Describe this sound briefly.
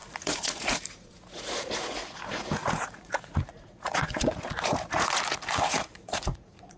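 A 2021-22 Upper Deck Series Two hockey hobby box being torn open and its foil card packs handled, with crinkling, tearing and scattered cardboard clicks and taps.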